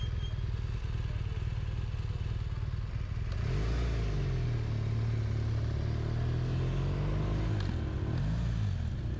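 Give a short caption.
Honda PCX 125 scooter's single-cylinder engine idling at a stop.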